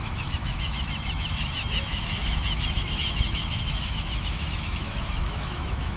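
A bird calling in a fast run of short, high chirps for a few seconds, over a low steady rumble.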